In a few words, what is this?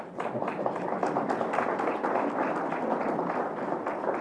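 applause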